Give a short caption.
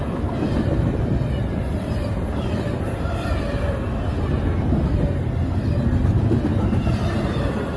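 Double-stack intermodal freight train rolling past, its wheels clattering steadily over the rail joints with a dense run of clicks.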